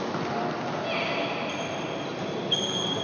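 Crowd and game noise in a large indoor sports hall during a futsal match: a murmur of voices under the play. From about a second in, high, drawn-out squeaking tones sound, the strongest starting about two and a half seconds in.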